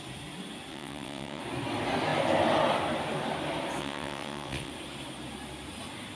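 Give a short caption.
A passing vehicle.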